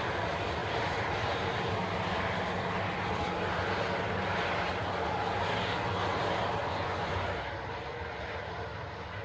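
Four-engine jet airliner's turbofans running at a steady idle: an even, continuous roar with a low hum underneath, easing a little quieter near the end.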